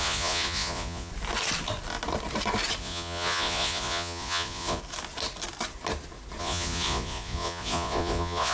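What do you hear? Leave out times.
Two kittens scrabbling inside a cardboard box: irregular scratching and scraping of claws on the cardboard, with scattered sharp knocks as they tumble against its sides.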